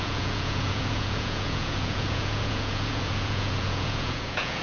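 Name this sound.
machine hum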